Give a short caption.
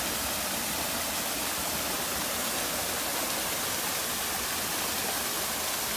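Water in a rocky mountain valley pouring and rushing over falls.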